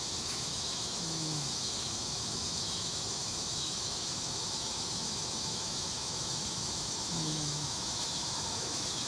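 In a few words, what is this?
insects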